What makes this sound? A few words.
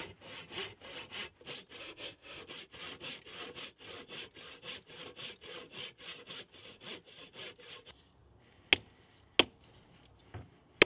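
hand saw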